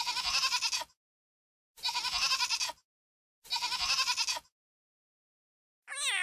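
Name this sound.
goat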